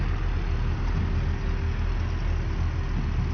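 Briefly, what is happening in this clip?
Diesel tractor engines running steadily under throttle as several tractors drive together in a gear speed test, a continuous low drone.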